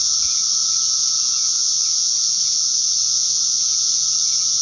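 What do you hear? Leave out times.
Brood X periodical cicadas singing: a loud, steady, unbroken high-pitched drone with a fainter lower tone beneath it.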